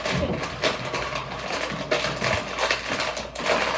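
Crinkling and crackling of a Takis chip bag being pulled open and handled, a run of irregular crackles.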